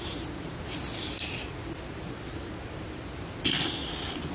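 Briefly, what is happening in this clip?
Small plastic toy pieces being handled and set down on a hard tabletop.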